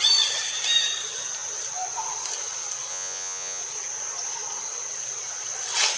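Steady high-pitched insect drone. Two short chirps come about half a second in, and a quick run of four or five rustling scrapes comes near the end.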